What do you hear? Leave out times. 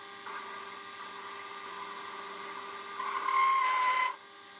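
Small hobby lathe running while the tool turns a 1214 leaded-steel hex bar down to a round shaft, with cutting noise over the steady machine hum.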